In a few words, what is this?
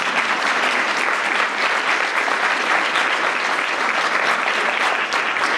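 applause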